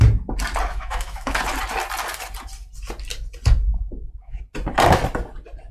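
Paper envelopes and card packs rustling and tapping as they are handled and stacked on a table, in several short bursts.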